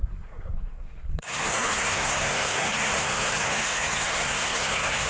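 Steady rain falling on concrete steps and bare ground, with water streaming off the roof edge. It starts abruptly about a second in, after a few faint low knocks.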